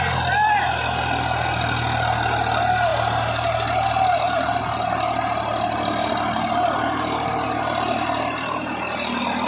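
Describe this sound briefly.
Farmtrac 45 Supermaxx tractor's diesel engine straining under load as it tries to climb out of a sandy trench towing a trolley.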